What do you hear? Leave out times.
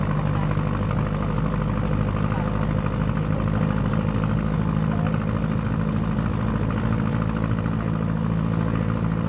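A jeepney's Mitsubishi 4D30 four-cylinder diesel engine running steadily, with an even, low engine note that barely changes in pitch.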